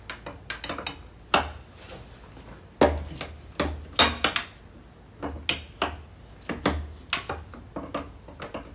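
Irregular sharp metallic clinks and knocks of hand tools and engine parts being handled under the hood as hoses and tubes are disconnected.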